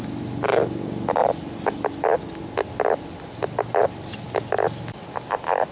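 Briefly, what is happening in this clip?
Northern leopard frog calling.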